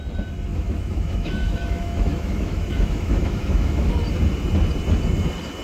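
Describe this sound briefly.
Cab of V&T #29, a 1916 Baldwin steam locomotive, under way: a rumble with steam hiss and rail clatter.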